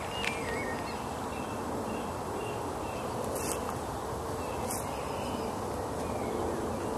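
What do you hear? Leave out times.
Woodland ambience.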